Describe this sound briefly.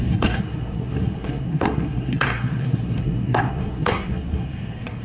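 Pickleball rally: paddles striking the hollow plastic ball, about eight sharp pops at uneven intervals, some in quick pairs. A steady low rumble runs underneath.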